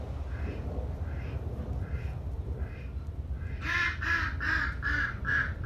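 A duck quacking: faint quacks about once a second at first, then a rapid run of about six louder quacks near the end. A steady low rumble lies underneath.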